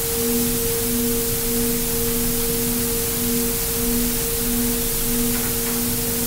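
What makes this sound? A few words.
singing bowl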